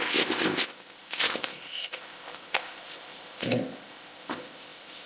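Dried corn cobs handled by hand: a rustle of handling, then a few separate dry knocks as cobs clack against one another.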